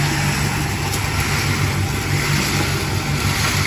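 Rotating drum roaster tumbling crackers in hot sand over a fire: a steady low mechanical hum under a continuous sandy hiss, with a few faint clicks.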